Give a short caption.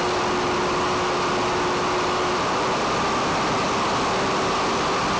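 Loud rushing air over the onboard camera of a 6S Funjet electric pusher plane in fast flight, with the steady whine of its brushless motor and propeller running under the wind noise.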